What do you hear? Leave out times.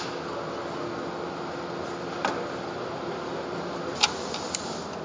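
Assembly-hall ambience: a steady machine hum with a faint constant tone, broken by about a dozen sharp clicks and taps scattered through, from hands working on parts and connectors.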